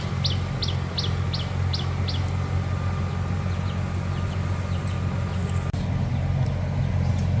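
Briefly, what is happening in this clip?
A motor running steadily with a low hum.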